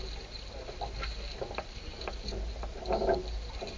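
Scattered light taps and clicks of rope and metal fittings being handled, as a boat's painter is lashed to its launching trolley, with a louder rustling scrape about three seconds in.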